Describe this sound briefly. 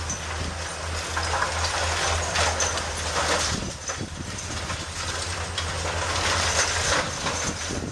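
Demolition excavator's diesel engine running with a steady low rumble, under repeated cracks and clatter of concrete and debris breaking away and falling, in several longer crumbling bursts.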